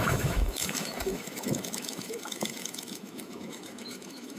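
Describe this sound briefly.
Shallow stream trickling over stones. Scattered crunching or rustling is heard, with a few sharp clicks.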